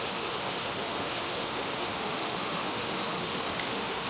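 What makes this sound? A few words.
rain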